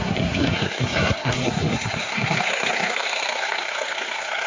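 John Deere tractor's diesel engine running as it tows a trailed air-blast orchard sprayer. The sound is rough and uneven for the first few seconds, then steadier.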